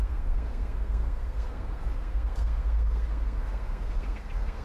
all the mornings of the ... - jan 15 2013 tue
Maribor, Slovenia, 15 January 2013